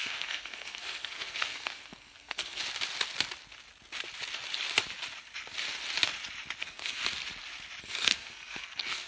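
Footsteps and rustling through dry leaves and undergrowth, uneven, with scattered sharp clicks and snaps.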